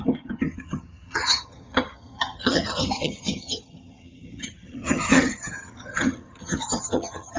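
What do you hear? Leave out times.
Two metal spatulas chopping blueberries into ice cream base on a cold steel ice-roll pan: quick irregular taps and scrapes of metal on metal.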